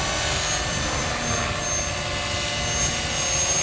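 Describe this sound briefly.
Electric T-Rex 500 RC helicopter flying overhead: a steady whine from its motor and rotors, the tone shifting as it moves through the sky.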